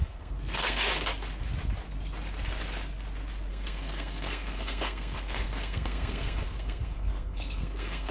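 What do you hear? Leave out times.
Clear plastic wrapping crinkling and rustling as it is cut and pulled off a packed model-airplane part.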